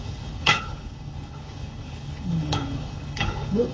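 Wooden spoons knocking against a frying pan while stirring fishcake strips: four sharp knocks with a short ring, the loudest about a second in, over a low steady hum.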